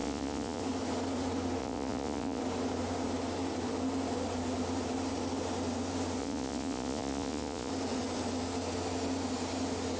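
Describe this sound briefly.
Gravity-feed air spray gun hissing steadily as paint is sprayed onto a boat hull, over a steady mechanical hum.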